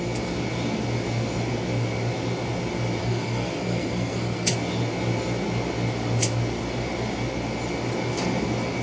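Wall-mounted air conditioner running with a steady hum. A few light, sharp clicks sound over it.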